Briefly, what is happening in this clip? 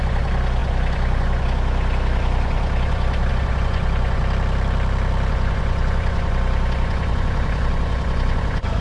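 Tractor engine running steadily while loading a heavy log onto the sawmill deck.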